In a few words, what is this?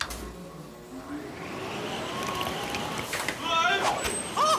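hair dryer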